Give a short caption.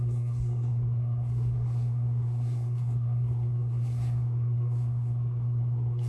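Steady low hum.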